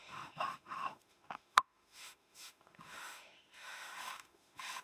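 Dry-roasted whole spices being ground on a stone slab with a stone roller (sheel-nora). There is a sharp knock of stone on stone about two seconds in, then about five rasping scrapes as the powder is worked and swept across the slab.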